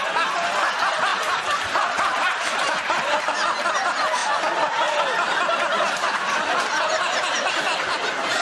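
Studio audience laughing, loud and sustained, in response to a punchline.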